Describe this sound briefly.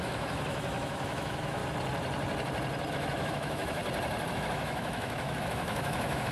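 Several single-cylinder two-stroke diesel tractors chugging past one after another, their slow single-cylinder knock steady and unbroken.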